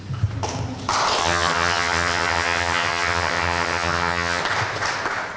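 Audience applauding: the clapping swells sharply about a second in, holds steady, and dies away near the end.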